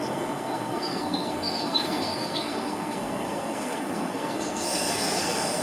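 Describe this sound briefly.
Southeastern Class 465 Networker electric multiple unit rolling slowly along the platform.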